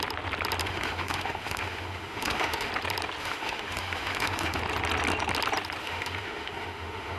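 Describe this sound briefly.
Bicycle tyres rolling over a gravel track, a steady crunching hiss dotted with sharp clicks and rattles as stones are kicked up and the bike jolts over bumps, over a steady low rumble.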